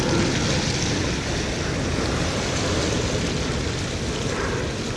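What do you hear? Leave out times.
Small sea waves washing and splashing against the jetty rocks, with wind buffeting the microphone throughout; a few louder splashes come through.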